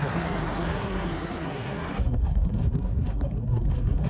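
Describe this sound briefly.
Ambulance and emergency vehicle engines running, with a low rumble from the vehicles.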